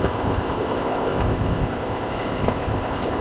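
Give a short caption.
UH-60 Black Hawk helicopter hovering low, heard loud and steady from the open cabin door: heavy rotor and engine noise with a steady high whine on top.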